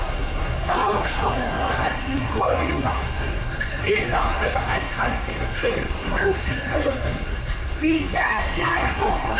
Sec., Guiyang St., Wanhua Dist., Taipei City - Traditional theatrical performances